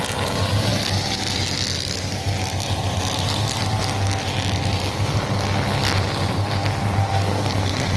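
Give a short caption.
Several backpack brush cutters with nylon trimmer line running together steadily, their engines droning as they cut grass.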